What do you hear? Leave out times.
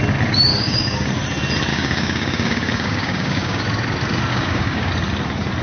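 Street traffic: road vehicle engines running and passing, their rumble swelling and fading several times over a steady background hum.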